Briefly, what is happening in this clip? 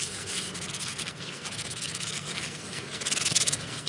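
A cloth rubbing butcher block mineral oil into a bark-covered wooden pipe bowl, oiling the finish.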